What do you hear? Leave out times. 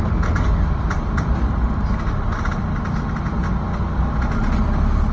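Mercedes-Benz Citaro II city bus engine running while the bus drives along, heard from inside the passenger cabin as a steady low drone that swells a little at times.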